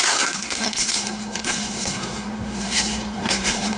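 A trading card pack's wrapper crinkling as it is pulled open and off the stack, then cards slid and flicked one at a time, a few soft clicks spaced about a second apart.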